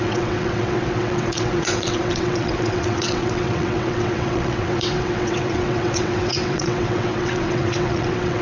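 A person eating baked chicken with her fingers: quiet chewing, lip smacks and finger-licking, with a few sharp clicks spread through. A steady low hum runs underneath.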